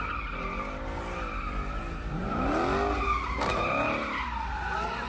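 A car spinning donuts: the tyres squeal steadily on the pavement while the engine revs up and down. A single sharp crack comes a little past the middle.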